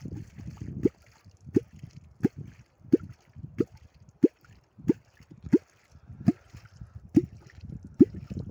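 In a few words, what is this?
kvok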